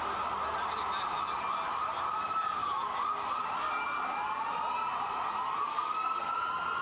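Several emergency-vehicle sirens wailing at once, their rising and falling tones overlapping, over a wash of city street noise.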